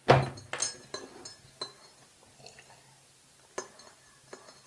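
A few short clicks and light knocks: one louder knock just after the start, then single quieter clicks scattered through the rest.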